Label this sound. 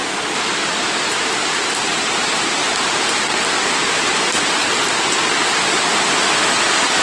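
stream and rain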